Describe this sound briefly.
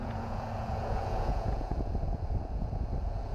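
Dodge Durango's 4.7 L V8 running at idle, its engine fan driven by a freshly replaced fan clutch.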